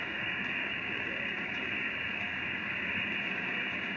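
Steady shortwave receiver static from an RTL-SDR receiver demodulating upper sideband on the 10-metre ham band, heard through the computer's speaker: an even hiss cut off above about 3 kHz by the sideband filter, with no clear voice standing out of it.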